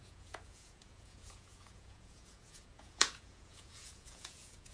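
Hands handling a silicone folio iPad case: soft rubbing and light taps, with one sharp click about three seconds in, the loudest sound.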